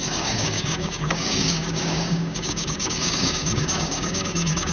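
A cloth rubbed briskly back and forth over a small browned steel rifle part, buffing off the excess of a fresh coat of browning solution. The strokes are uneven at first, then settle about halfway through into a fast, even rhythm of several strokes a second.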